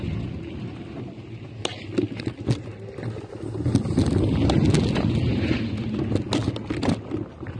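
Mountain bike rolling down a rough dirt trail: a steady rumble of tyres and wind on the microphone, broken by sharp clatters and knocks as the bike jolts over bumps.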